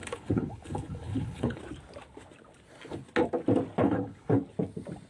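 Irregular knocks and thumps on a small fishing boat as a longline catch is hauled aboard, with a burst of several louder knocks just past the middle.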